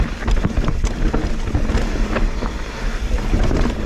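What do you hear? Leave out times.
Mountain bike running fast down a loose gravel and dirt trail: tyres rolling over the stones with many sharp rattles and knocks from the bike over bumps, and wind rushing on the microphone as a steady low rumble.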